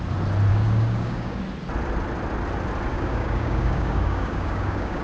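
Car driving along a road: a steady low engine hum, loudest about half a second in, with a rush of tyre and road noise joining about one and a half seconds in.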